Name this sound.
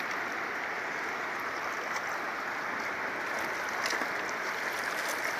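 river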